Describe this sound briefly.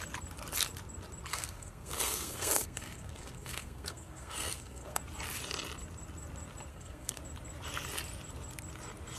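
A person biting and chewing a crisp lettuce leaf wrapped around small raw fish, close up.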